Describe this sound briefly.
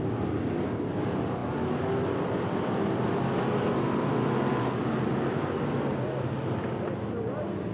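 A pack of street stock dirt-track cars at racing speed, their V8 engines revving hard.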